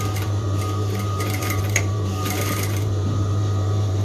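Singer 3191D200A electric sewing machine stitching a seam, with rapid needle clicking that stops about three seconds in.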